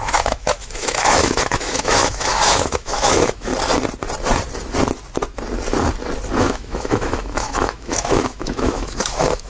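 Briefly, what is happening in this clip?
Ice blocks being bitten and chewed at close range, a dense, unbroken run of crunches and crackles.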